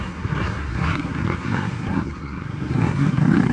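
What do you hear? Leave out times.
Racing ATV engines revving, their pitch rising and falling as they change throttle and gear.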